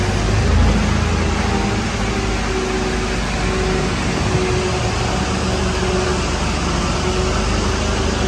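Steady hum and hiss of shop fans or ventilation running, with a brief low thump about half a second in.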